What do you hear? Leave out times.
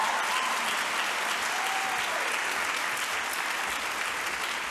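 Audience applauding a speaker taking the stage.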